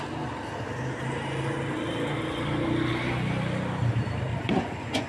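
Street traffic: a motor vehicle engine running steadily, its pitch rising a little midway, with three sharp clicks near the end.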